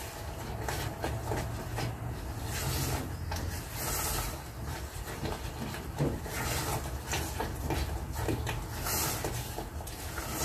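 Silicone spatula stirring and scraping thick brigadeiro in an aluminium saucepan over the heat: soft, irregular scrapes and swishes, with one sharper knock about six seconds in, over a low steady rumble.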